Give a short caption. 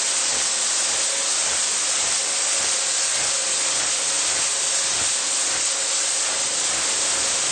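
Pressure washer spraying a high-pressure water jet onto a wet rug to rinse it.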